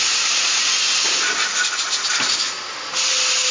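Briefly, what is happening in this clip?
Multi-station automatic tapping machine with rotary table running.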